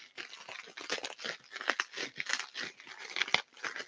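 Bubble wrap being pulled apart and crinkled by hand, a run of quick, irregular plastic rustles and crackles.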